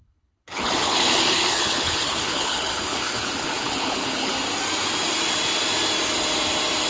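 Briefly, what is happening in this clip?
Power drill with a long Armeg extension bit boring through a timber rail, in two long runs.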